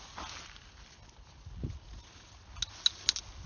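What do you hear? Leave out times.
Sharp clicks as tent stakes and guy lines are pulled and gathered while an ultralight tent is taken down.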